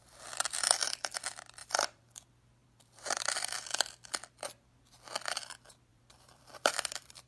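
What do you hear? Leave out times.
Knife blade pressed down through a slab of packed, dyed crunchy sand, a crisp crunch with each cut.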